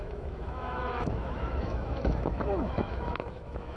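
Cricket ground ambience on a TV broadcast: a low steady crowd murmur with faint shouts. Near the end comes a single sharp crack, the bat striking the ball for a six.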